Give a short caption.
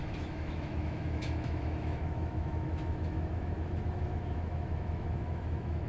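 Scania L94UA city bus driving, heard from inside the passenger cabin: a steady low diesel engine drone with scattered rattles and clicks from the bodywork.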